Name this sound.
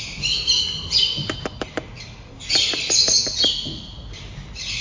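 parrot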